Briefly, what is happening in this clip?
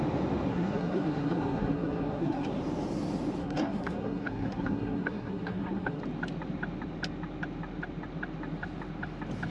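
Car engine and road noise: the car slows and the noise fades.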